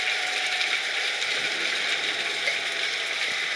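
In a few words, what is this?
rain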